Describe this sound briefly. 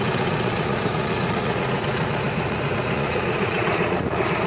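Engine running steadily, driving the hydraulics of a Cranab FC53DT timber crane on a forestry trailer.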